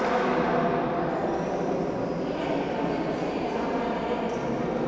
Soundscapes > Indoors
AMB INT walla Iglesia Castillo Peniscola 2506071
Interior ambience inside one of the Peñíscola's Castle rooms, with visitors talking in the distance, inside a really reverberant space. You can hear the outside birds (the door was open). Recorded using the Sony PCM M10 internal mics (no fur). High gain mode. Gain wheel around 3 or 4.